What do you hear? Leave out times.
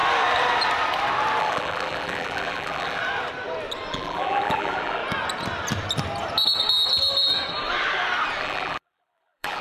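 Live high school basketball game in a large gym: steady crowd chatter and shouting, with a basketball being dribbled on the hardwood.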